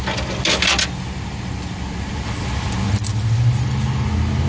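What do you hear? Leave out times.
Payphone being dialled and fed coins.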